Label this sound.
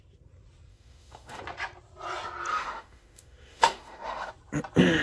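scraping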